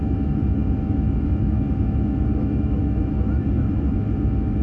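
Cabin noise of an Airbus A319 in flight: a steady drone of engine and airflow, with a low rumble and several steady humming tones held throughout.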